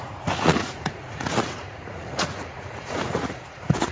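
Footsteps of a person walking over thin snow on leaf litter, uneven steps roughly every half second to a second.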